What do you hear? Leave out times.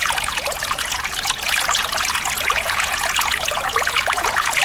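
Small mountain stream spilling over rocks in a short cascade into a pool: a steady babble of running water full of small splashes and gurgles.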